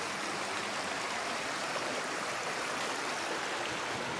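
Fast-flowing creek churning over its bed below a footbridge railing: a steady, even rush of water.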